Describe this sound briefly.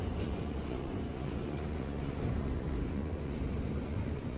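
New York City subway train running and slowing into a station, heard from inside the car: a steady rumble of wheels on rails.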